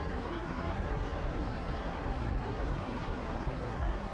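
Wind buffeting the microphone: a steady, uneven low rumble of outdoor noise, with faint short high chirps now and then.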